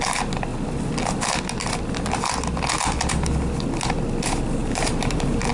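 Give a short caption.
Plastic face-turning octahedron puzzle being twisted by hand.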